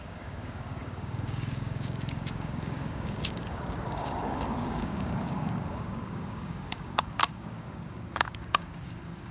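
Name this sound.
plastic bottle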